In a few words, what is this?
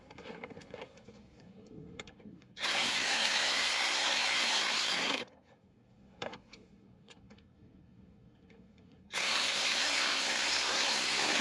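power drill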